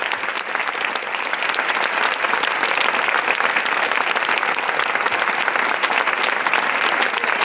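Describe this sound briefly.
Large audience applauding, many hands clapping together without a break.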